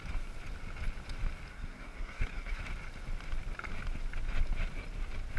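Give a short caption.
Mountain bike rolling down a rocky single track, rattling and clattering over stones, with wind and bumps rumbling on the on-bike camera's microphone.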